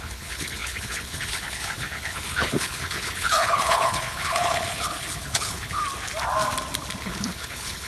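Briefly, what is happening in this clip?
Beagle panting and moving through grass and dry leaves, with scattered rustling crackles.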